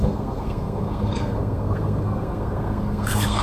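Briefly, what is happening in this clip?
Water splashing and dripping as a wet mesh net is hauled up out of a fish cage.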